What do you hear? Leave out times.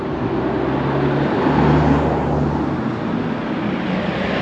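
Motor vehicles passing close by on a road.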